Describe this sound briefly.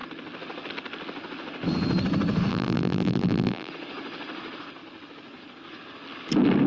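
Two sharp console button clicks.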